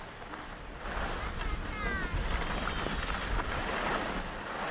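Wind buffeting a GoPro Hero 10's microphone while skiing down a groomed piste, with the hiss and scrape of skis on snow, louder from about a second in.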